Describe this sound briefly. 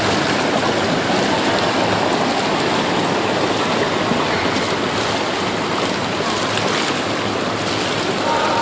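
Steady rush and splash of swimming-pool water churned by a child's swimming strokes and kicks.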